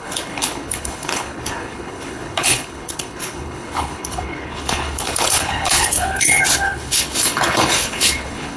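Metal parts of a Godrej cylindrical door lock clinking and clicking as they are handled and fitted: the steel rose plate, trim and screws knocking together, with a few short metallic rings. The clinks are scattered and come thickest about halfway through.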